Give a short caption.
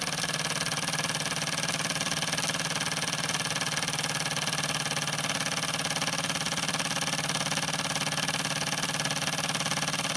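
Wilesco D10 toy stationary steam engine running steadily at speed, a continuous fast mechanical clatter.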